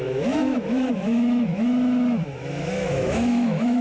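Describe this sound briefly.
5-inch FPV freestyle quadcopter's brushless motors (Hypetrain Drib 2450kv on DAL Cyclone 5050 props) whining, heard from the onboard camera. The pitch rises and falls quickly with the throttle punches, and it drops away briefly several times where the throttle is chopped.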